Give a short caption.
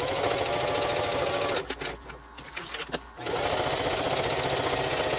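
Singer electric sewing machine stitching in three short runs, its motor whine rising as each run starts.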